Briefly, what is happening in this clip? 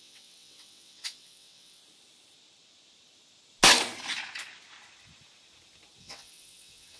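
AR-15 rifle firing single shots through an improvised oil-can suppressor.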